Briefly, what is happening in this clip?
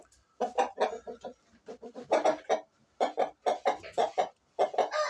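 Rooster clucking in short bursts.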